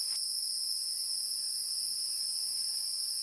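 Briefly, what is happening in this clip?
Insects trilling in a steady high-pitched drone.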